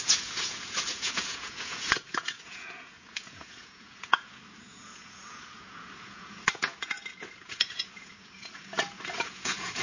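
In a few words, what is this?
hand saw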